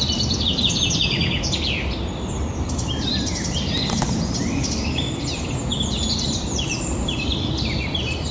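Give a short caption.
Several songbirds chirping and singing continuously, many short trills and calls overlapping, over a steady low background rumble.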